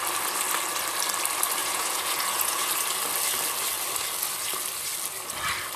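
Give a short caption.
Tomato and ginger-garlic paste sizzling in hot oil in a kadai as it is stirred with a slotted ladle: a steady frying hiss.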